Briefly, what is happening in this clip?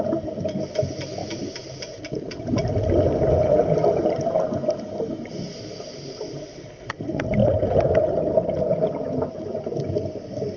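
Scuba diver breathing through a regulator underwater: a short hiss of each inhalation.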